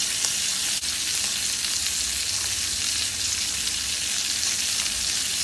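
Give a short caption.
Lamb chops frying in fat in a cast-iron skillet: a steady high sizzle.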